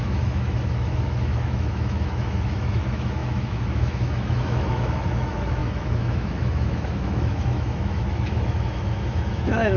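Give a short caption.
Suzuki outboard motor on a towboat running at low speed while the boat manoeuvres in shallow water.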